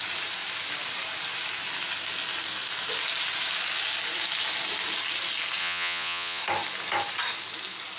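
Beef and cauliflower frying in oil and a spice masala gone very dry, a steady sizzling hiss in the pan. About two-thirds through come three sharp knocks in quick succession.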